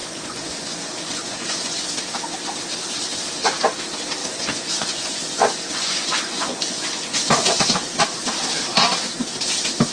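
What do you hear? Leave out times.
Kitchen tap running into the sink during hand dish-washing, with irregular clinks and knocks of pans, lids and dishes being handled.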